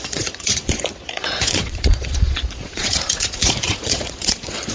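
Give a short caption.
Phone handling noise: the microphone rubbing and knocking against hair and clothing, heard as irregular crinkling with a string of sharp clicks and taps and low rumbling underneath.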